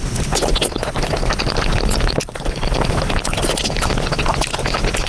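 Close-miked eating sounds played back at about five times normal speed: a dense run of rapid wet clicks and squelches from biting and chewing syrup-soaked gulab jamun. They break off briefly a little before two and a half seconds in.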